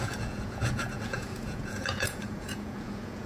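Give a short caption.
Knife sawing through the crisp breadcrumb crust of a breaded fried egg and the toast under it: scattered crunches and crackles.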